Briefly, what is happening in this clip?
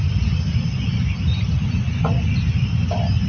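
Outdoor ambience: a steady low rumble of wind on the microphone under a constant high-pitched drone, with scattered short bird chirps and two rapid trills.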